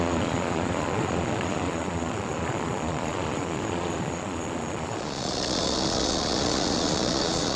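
Rumble of a train that has just passed, fading as it goes away. About five seconds in it switches abruptly to a steady high insect buzz over a low distant rumble.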